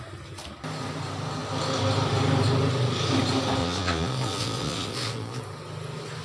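A steady low mechanical hum that swells louder in the middle, with a short tick about three and a half seconds in.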